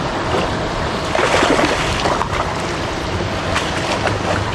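A hooked fish thrashing and splashing at the surface of the pond about one and a half seconds in, with a few more small splashes after, over a steady wash of wind and water noise.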